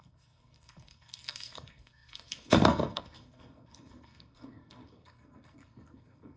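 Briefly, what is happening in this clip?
Great Pyrenees puppy gnawing a huge bone, its teeth scraping and crunching in scattered bursts.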